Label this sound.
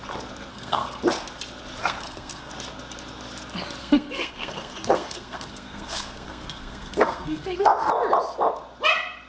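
dog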